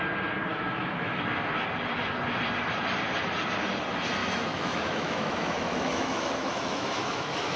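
Airbus A320 airliner on landing approach with gear down, passing low overhead: a loud, steady rush of jet engine noise with a faint whine that drops slightly in pitch as it goes by.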